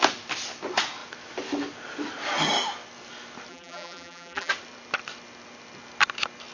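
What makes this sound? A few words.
footsteps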